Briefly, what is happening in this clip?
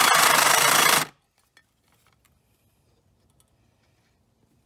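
Reciprocating saw cutting an old steel pipe to length: a brief blip of the motor.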